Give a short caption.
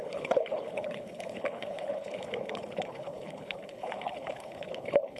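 Water moving around an underwater camera: a dull rushing and gurgling that swells and fades unevenly, with scattered faint clicks.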